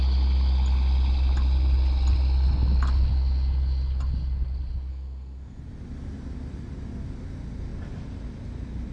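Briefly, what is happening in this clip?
Peterbilt 379 semi truck's diesel engine, loud and low as the truck drives slowly past.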